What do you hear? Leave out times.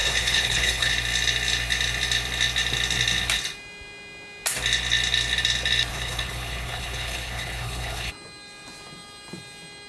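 A steady mechanical buzz with a whining edge, picked up by a microphone inside a glass bell jar that is being pumped down toward a vacuum.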